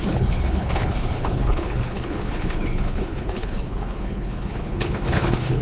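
Budgerigars in a cage, a few faint short chirps and soft clicks over a low steady background rumble.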